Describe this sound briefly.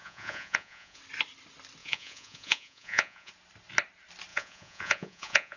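Kitchen knife cutting bell peppers on a wooden cutting board, with pieces dropped into a ceramic bowl.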